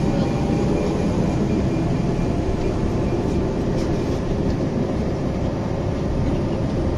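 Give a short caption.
Inside a Scania OmniLink city bus on the move: steady engine and road rumble.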